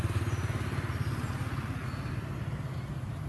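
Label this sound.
vehicle engine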